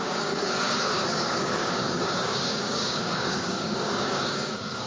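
Propane roofing torches burning with a steady rushing noise while bitumen membrane is torched down, easing off slightly near the end.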